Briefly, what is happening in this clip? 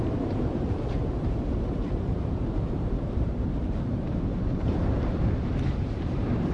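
Steady low rumble of wind on a body-worn GoPro HERO8's microphone while walking along a street.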